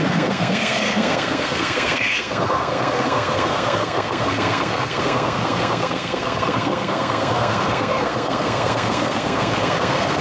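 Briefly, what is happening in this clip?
Jet ski engines running and revving over rough wake water, with steady splashing and wind on the microphone.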